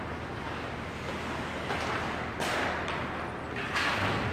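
Ice hockey rink ambience during play: a steady hiss of the hall with skates scraping on the ice, and two short, sharp hissing scrapes, one a little past halfway and one near the end.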